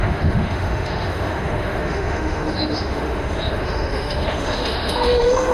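Steady outdoor background noise, mostly a low rumble, with a few faint short high chirps scattered through it.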